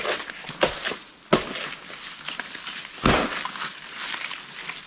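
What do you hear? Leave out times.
Chopping blows into a banana plant's stem: four or so irregular sharp strikes.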